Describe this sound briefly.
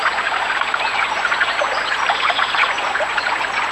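Shallow stream trickling steadily over a stony bed, a continuous rippling wash of running water.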